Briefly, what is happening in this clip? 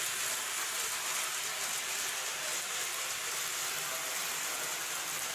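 N-gauge model of a Keikyu New 1000 series electric train running along plastic viaduct track: a steady rolling whir from its wheels and motor, with quick clicking as the wheels cross the rail joints.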